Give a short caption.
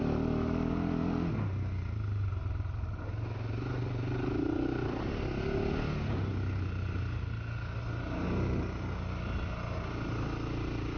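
Honda 400 sport quad's single-cylinder four-stroke engine running as the quad rides along a sandy trail, the revs rising and falling as the throttle is worked.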